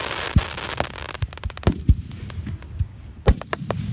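Aerial firework shells bursting in a rapid, irregular series of sharp bangs, with a crackling hiss over the first second or so. The loudest bang comes about three and a half seconds in.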